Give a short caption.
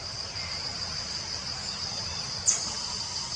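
Insects droning with one steady high-pitched tone, over a low rumble.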